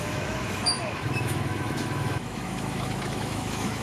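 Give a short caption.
Street traffic: motor scooter engines running past over a steady background din.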